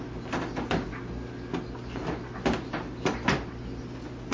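Irregular hard-plastic clicks and knocks from a 2013 Chevrolet Impala headlight assembly being pushed and worked into its seat against the body and bumper trim.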